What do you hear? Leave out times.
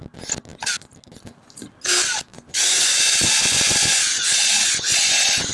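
Cordless drill spinning a diamond hole saw into wet brick, sped up eightfold, so it comes as a high, hissing whir that starts and stops several times in choppy stretches.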